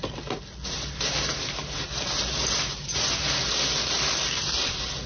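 Rustling and crinkling of packaging as a purchased item is handled, with a few sharp clicks, over a steady low hum.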